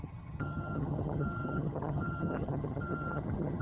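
John Deere compact excavator moving, its travel alarm giving five steady beeps about one every 0.8 seconds over the running diesel engine, with a string of knocks and clanks.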